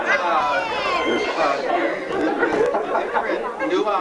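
Several people talking over one another, with a woman laughing at the start.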